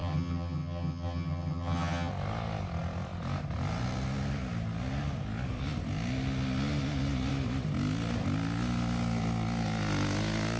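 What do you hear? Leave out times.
450cc dirt bike engine revving hard as it climbs a steep dirt hill, the pitch rising and falling again and again as the throttle is worked.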